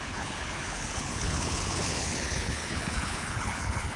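Road traffic: cars driving past on a street, a steady hiss of tyres with engine noise underneath.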